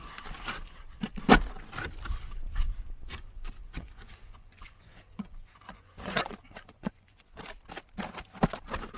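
A series of irregular knocks, clicks and scrapes, with a faint low hum between about one and seven seconds in.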